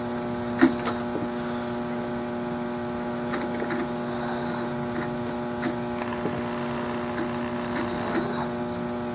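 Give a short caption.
Steady mains hum with faint, irregular clicks and scratches from a hand checkering tool cutting lines into a walnut rifle stock.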